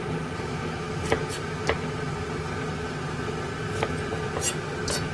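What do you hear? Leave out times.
Steady mechanical hum under scattered taps and clicks of garlic cloves and a kitchen knife on a plastic cutting board.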